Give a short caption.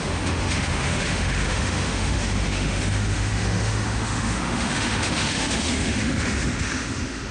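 Vehicles passing on a wet street: a low rumble throughout.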